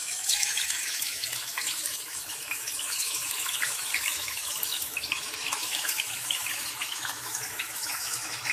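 Hot oil in a karahi sizzling and crackling as chicken shashlik skewers are lowered in and deep-fry: a dense hiss with scattered small pops that starts suddenly.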